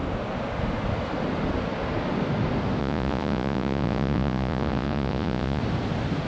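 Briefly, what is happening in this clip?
Whitewater rapids of the Hvítá river rushing through a narrow basalt gorge: a steady, loud rush of water.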